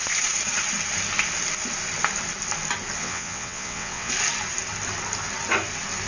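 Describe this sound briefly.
Raw potato wedges sizzling as they fry in hot oil in a wok, a steady high hiss.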